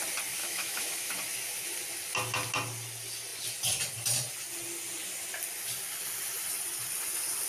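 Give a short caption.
Food sizzling in oil in a frying pan, a steady hiss.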